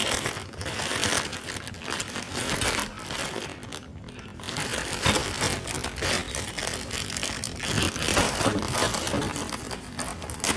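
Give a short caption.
Plastic courier pouch and bubble wrap being crinkled, rustled and torn open by hand, a continuous crackling of handled plastic.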